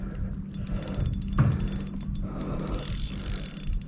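Spinning reel clicking in quick ratcheting runs as a hooked fish is fought, with a low steady hum underneath.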